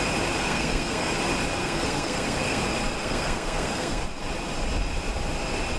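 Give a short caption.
Airbus A350-900's Rolls-Royce Trent XWB-84 turbofans at idle thrust while taxiing: a steady high whine with several held tones over an uneven low rumble.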